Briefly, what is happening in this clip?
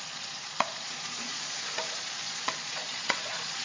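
Boiled chicken liver slid from a frying pan into a hot metal wok of sautéed tomatoes and chili, sizzling steadily. A spatula scrapes and knocks against the pans in scattered sharp clicks.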